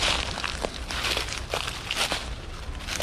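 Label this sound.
footsteps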